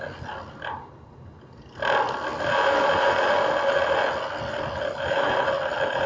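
Well inspection camera and its cable rubbing against the inside of a deep drilled well as it is lowered: a scraping sound, then from about two seconds in a loud, steady groaning tone.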